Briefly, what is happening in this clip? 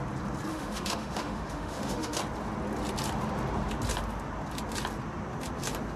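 Kitchen knife chopping fresh kale leaves against a plate: about a dozen short, irregular cuts, over a steady low rumble.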